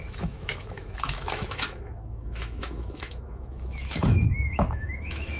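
Foil-faced sound-deadening sheet crinkling and rustling as it is handled, with scattered small crackles and one sharp knock about three and a half seconds in.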